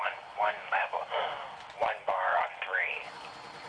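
A person talking over a telephone line, the voice thin and narrow in pitch range, trailing off about three seconds in.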